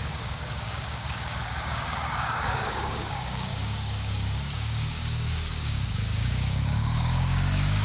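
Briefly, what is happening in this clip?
Road traffic passing close by.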